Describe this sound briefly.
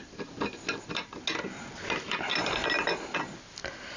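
A hand tool clicking and scraping on metal as a threaded fitting is wound off the hub of an Autoprop H6 feathering propeller. There are many small irregular clicks.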